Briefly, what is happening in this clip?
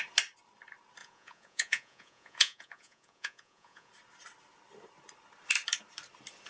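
Irregular small clicks and taps of plastic parts being handled: the plastic gears and black gearbox housing of a toy robot being fitted and pressed together.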